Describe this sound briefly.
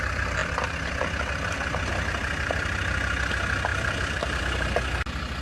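Land Rover Discovery's engine running steadily at low revs as the 4x4 crawls over a rocky off-road track, with occasional sharp knocks.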